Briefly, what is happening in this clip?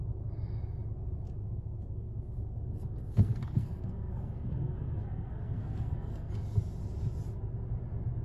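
Low steady rumble of an automatic rollover car wash, heard from inside the car's cabin as the brush gantry travels over the car.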